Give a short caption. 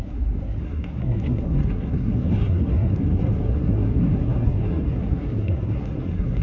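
Airliner cabin noise during the landing roll: a steady low rumble from the wheels on the runway and the engines.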